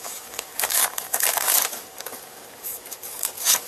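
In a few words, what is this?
booster pack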